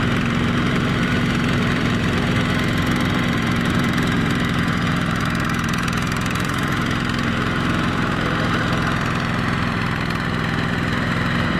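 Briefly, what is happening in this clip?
Kubota RT120 walking tractor's single-cylinder diesel engine running under load as it pulls a loaded rice trailer through deep mud.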